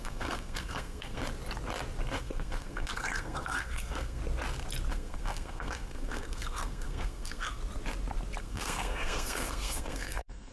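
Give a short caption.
Biting and chewing frozen chocolate.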